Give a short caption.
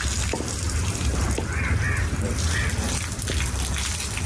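Water from a garden hose gushing steadily and splashing onto a wet concrete floor.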